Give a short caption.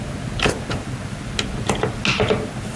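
Computer keyboard keys tapped in short, irregular runs.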